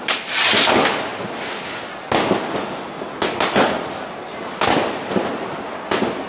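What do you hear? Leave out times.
Fireworks and firecrackers going off in a steady, irregular string of sharp bangs, dozens over the span, with a few longer hissing bursts among them.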